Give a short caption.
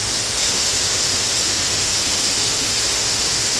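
Heavy rain falling steadily on a concrete driveway, lawn and trees: an even, constant hiss with no let-up.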